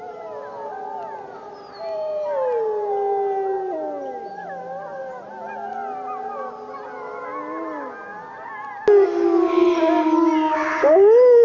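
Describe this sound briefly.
A pack of gray wolves howling in chorus, several long howls overlapping and gliding up and down in pitch.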